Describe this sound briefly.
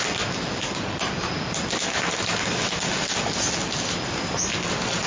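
Thin plastic bag crinkling in irregular bursts as a hand pulls strands of sai mai, Thai cotton-candy threads, out of it.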